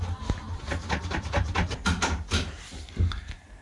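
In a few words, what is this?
handling noise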